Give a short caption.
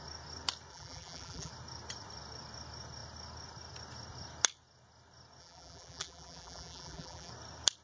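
Hoof nippers snipping a horse's front hoof wall during a trim.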